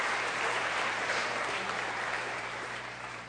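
Audience of students applauding; the clapping fades out toward the end.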